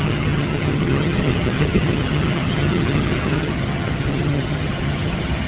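Waterfall pouring into a pool: a steady rushing noise, heaviest in the low end.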